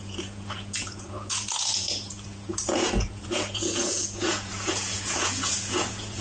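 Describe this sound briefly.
A whole raw cucumber being bitten and chewed close to the microphone: crisp crunches.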